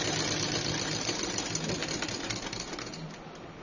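Domestic sewing machine stitching a seam with a rapid, even run of needle strokes, slowing and stopping about three seconds in, then a few light clicks near the end.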